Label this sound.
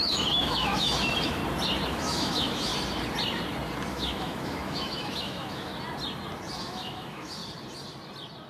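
bird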